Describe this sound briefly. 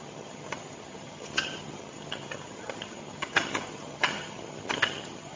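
Irregular sharp clicks and clacks of hard plastic parts as a copier's drum unit housing is handled and parts are pressed and snapped into it, over a faint steady hiss.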